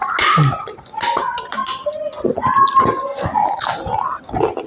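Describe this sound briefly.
Close-up eating sounds picked up by a lapel microphone: chewing with wet mouth noises and many short, sharp crunches of crisp food such as papad.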